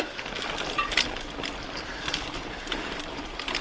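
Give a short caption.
Mountain bike rolling over a dirt trail: steady tyre and wind noise with scattered clicks and rattles from the bike.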